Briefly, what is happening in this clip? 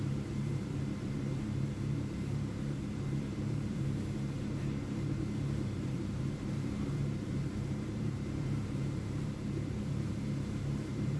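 Speedboat's engines running steadily under way, a loud even drone with the rush of water and wind, heard from the helm inside the cabin.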